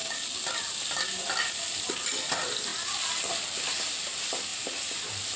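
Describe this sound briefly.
Onions, green chillies and freshly added chopped tomatoes sizzling steadily in hot oil in a metal kadai, while a metal spoon stirs them with scattered scrapes and clinks against the pan.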